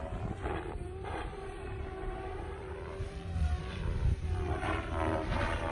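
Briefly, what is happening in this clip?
Goblin 500 Sport electric RC helicopter in flight, its rotor blades and motor whining steadily. As it passes and manoeuvres.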